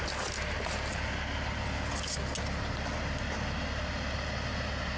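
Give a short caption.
Steady low rumble of a heavy machine's diesel engine running at the demolition site.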